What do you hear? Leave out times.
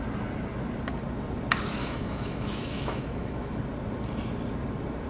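Small handling noises while laying masking tape on a plastic model ship's deck.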